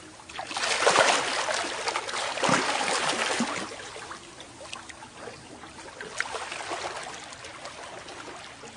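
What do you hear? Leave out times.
Water splashing and sloshing beside a small boat as a hooked sevengill shark moves at the surface.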